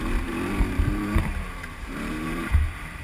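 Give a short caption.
Husqvarna WRE125 two-stroke enduro bike engine running while riding a rough dirt trail, with wind buffeting the helmet-mounted microphone and repeated knocks from bumps and rocks.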